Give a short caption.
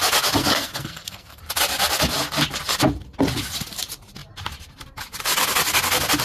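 Hacksaw cutting through blocks of polystyrene foam.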